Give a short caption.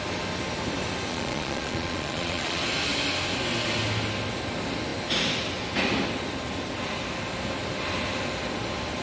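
Homemade 1-ton hydraulic cargo lift lowering its carriage: a steady mechanical running noise.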